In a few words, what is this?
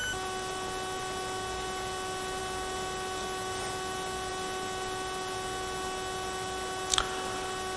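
electrical hum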